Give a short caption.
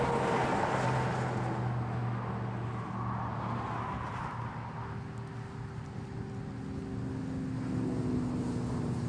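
Union Pacific freight train led by an EMD SD90/43MAC locomotive.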